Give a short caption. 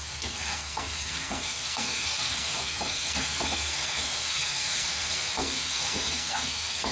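Lentils and onions sizzling in a metal kadai while a spoon stirs them, with irregular scrapes and taps of the spoon against the pan over a steady frying hiss.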